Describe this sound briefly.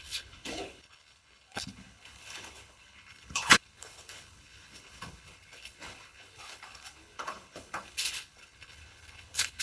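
Scattered knocks and rustles of freshly dug cassava roots being taken out of a woven basket and set down on a tiled floor.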